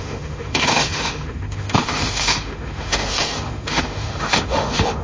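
Steel shovel and hand trowel working wet concrete: about ten short scrapes and knocks of metal on cement at irregular intervals as the mix is spread and smoothed.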